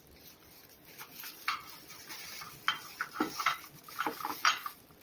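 Plastic wrap crinkling and rustling as it is pulled off an espresso machine's portafilter and filter basket, with a few light clicks and clinks of the metal parts.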